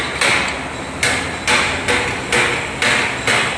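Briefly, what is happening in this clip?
Hammer blows on metal.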